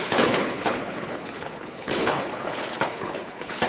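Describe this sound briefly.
Aerial fireworks shells bursting in quick succession.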